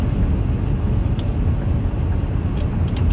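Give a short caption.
Steady low rumble of a car's cabin with the engine running, with a few faint clicks over it.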